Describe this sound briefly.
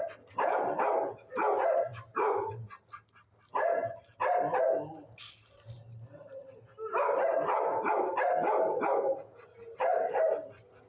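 Dogs barking in an animal-shelter kennel, rapid barks in long runs broken by brief lulls.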